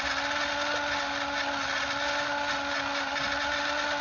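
Electric drive motor and gearbox of a 1985 Radio Shack 4x4 Off Roader RC truck running at a constant speed, giving a steady whine over a gritty gear whir.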